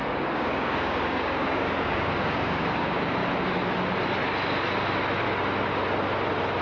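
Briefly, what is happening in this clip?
Electric locomotive hauling a train of passenger coaches, rolling steadily along the track with a dense, even running rumble.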